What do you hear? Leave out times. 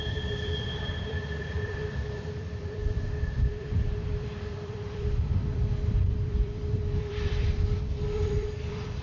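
Wheels of empty BNSF freight cars squealing against the rail on a curve, several steady high-pitched tones at once over a low rolling rumble.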